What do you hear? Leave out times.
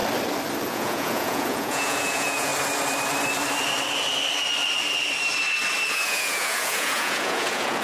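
F-35C Lightning II jet engines, Pratt & Whitney F135 turbofans, running on an aircraft carrier flight deck: a loud, steady rush of jet noise with a high turbine whine that rises and falls several times.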